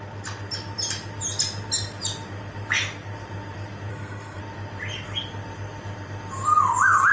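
Grey parrot chirping. It gives a quick run of short, high clicks and chirps, then one short chirp, and near the end a loud whistle that wavers up and down in pitch. A steady low hum runs underneath.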